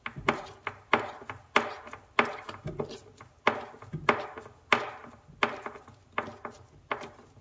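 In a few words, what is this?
knocking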